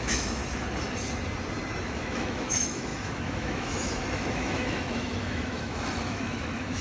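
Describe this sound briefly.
Double-stack intermodal freight train's container-laden well cars rolling past close by: a steady heavy rumble of steel wheels on rail.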